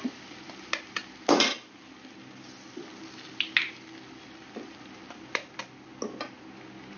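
Eggs frying in hot oil with onions and green chillies in a metal kadhai, a steady sizzle. Sharp taps and clicks come through it as eggs are knocked open against a slotted steel spatula and the pan and dropped in. The loudest knock is about one and a half seconds in.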